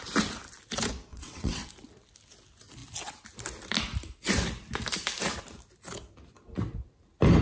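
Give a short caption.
Hands kneading and squeezing a large mass of slime, giving irregular wet squishing and crackling pops with no steady rhythm.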